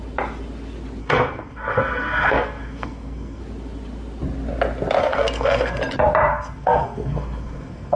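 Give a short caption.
Glass food-storage containers and their bamboo lids being handled on a stone countertop: irregular clinks and knocks of glass and wood, some in quick clusters.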